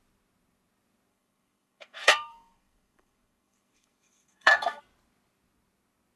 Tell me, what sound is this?
Sound effects > Objects / House appliances
OBJCont Small-Tin3
Metal tin lid on metal tin base contact while sitting on a wooden desktop. Moving, rubbing, scraping and dropping one on the other.